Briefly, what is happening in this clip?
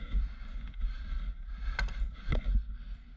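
A few sharp knocks.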